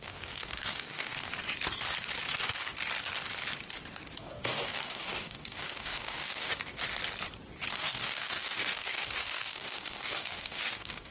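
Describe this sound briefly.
Paper wrappers crinkling and rustling in stretches as pastries in them are handled.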